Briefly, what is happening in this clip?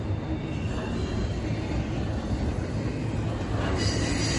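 Double-stack intermodal freight train's container well cars rolling past, a steady rumble of steel wheels on rail. Short high-pitched wheel squeals come and go at several pitches.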